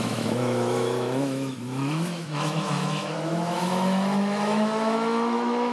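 NSU TT-type race saloon accelerating away under full throttle. The engine pitch climbs, drops for two quick upshifts about one and a half and two and a half seconds in, then rises steadily for a long stretch.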